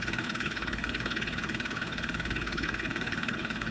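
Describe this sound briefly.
Film projector running: a steady mechanical whir and hum with a regular low throb, unchanged throughout.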